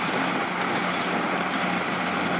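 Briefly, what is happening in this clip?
Kubota DC-60 rice combine harvester running steadily as it harvests. Its diesel engine drones under load beneath a dense rush of cutting and threshing noise.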